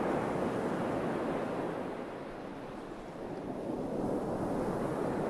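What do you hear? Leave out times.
Sea waves breaking and washing up a sandy beach.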